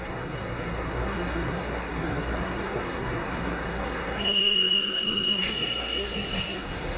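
Stationary EMU700 electric train's cabin hum from its air conditioning and equipment, then a steady high-pitched warning buzzer sounds for about two seconds, with a thud partway through: the signal that the doors are closing for departure.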